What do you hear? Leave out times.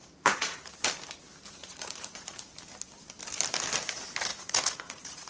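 Small clear plastic bags of screws crinkling and rustling as they are handled and gathered up, in irregular bursts with a few sharp crackles.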